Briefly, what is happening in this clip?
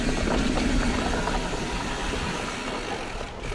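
Mountain bike riding fast down a dirt trail: a continuous rush of tyre noise on dirt, the bike rattling and wind across the microphone.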